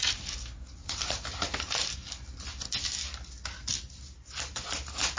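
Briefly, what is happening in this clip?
Tarot cards being handled, shuffled and dealt onto a wooden desk: a rapid, irregular run of card clicks and slaps.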